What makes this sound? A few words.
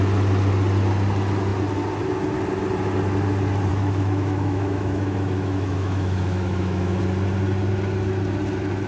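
combine harvester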